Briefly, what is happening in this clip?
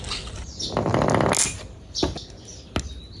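Glass marbles rolling down white plastic rain-gutter channels in about six short runs, each ending in a sharp clack as a marble comes to rest against the row already stopped in the gutter.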